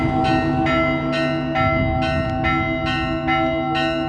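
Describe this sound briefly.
Orthodox church bells ringing a peal: a rapid, regular run of small bell strokes over steadily ringing tones.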